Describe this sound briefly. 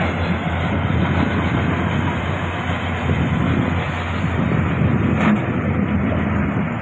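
Diesel engines of a crawler excavator and a bulldozer running steadily as they work the earth, with a few sharp metallic clanks scattered through.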